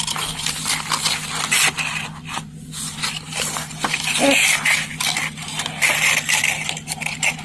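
Hands fitting and pressing the cardboard sails of a craft-kit windmill onto its foam sail wheel. The handling makes a string of small, irregular rustles, scrapes and taps of card and paper.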